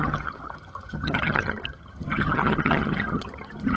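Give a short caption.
Scuba diver breathing through a regulator underwater.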